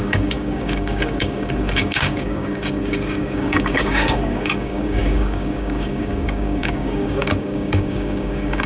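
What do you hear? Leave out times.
Irregular small clicks and taps of plastic and metal as the Mercedes W204 C-Class display unit is pried apart with a screwdriver, its LCD panel being freed from the frame and circuit board.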